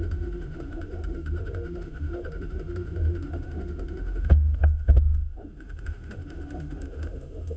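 Muffled underwater noise picked up through a camera housing: a steady low rumble with a faint constant whine and scattered small ticks, broken about four seconds in by a few loud sharp knocks.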